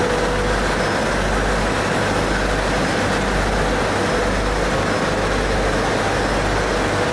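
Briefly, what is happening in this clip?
A 1998 Heidelberg SM74-5-L five-colour sheetfed offset press with coater running.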